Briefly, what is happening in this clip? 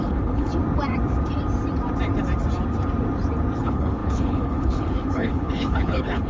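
Steady low rumble of a car's cabin on the move, with muffled voices coming and going over it.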